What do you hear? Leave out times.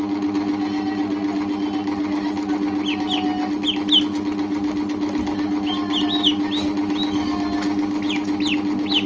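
Ducklings peeping.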